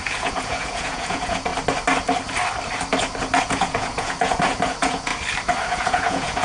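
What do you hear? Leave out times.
Wire whisk beating a thin flour batter in a glass bowl.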